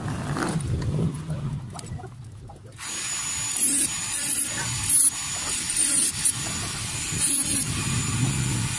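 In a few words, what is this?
rotary tool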